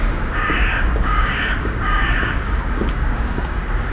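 A crow cawing three times in quick succession, over a steady low background rumble.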